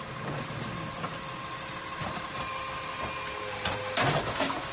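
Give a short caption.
Autocar Heil rear-loader garbage truck running at idle with a steady hum.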